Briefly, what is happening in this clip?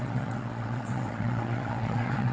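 Steady low hum with a faint hiss over it: background room noise.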